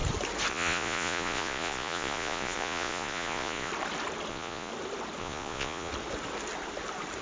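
Wind blowing against the microphone: a steady rushing hiss, with low buffeting gusts toward the end.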